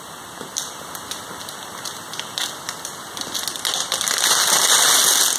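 Crinkly rustling of a fabric cat tunnel as a cat scrambles about inside it. Scattered crackles build to a dense, loud rustle about three and a half seconds in, which dies back to a few crackles near the end.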